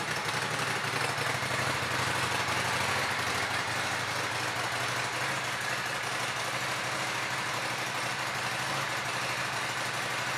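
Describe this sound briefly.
2006 Honda Shadow VLX 600's 583 cc V-twin: a few faint clicks.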